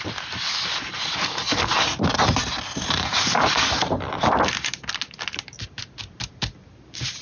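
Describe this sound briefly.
Large printed paper sheets rustling and crinkling as hands flip and slide them over one another, with sharp paper snaps in between.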